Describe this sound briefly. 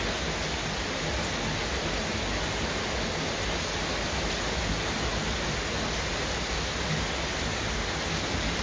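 Heavy rain pouring steadily onto foliage and tiled roofs, a dense, even hiss of downpour.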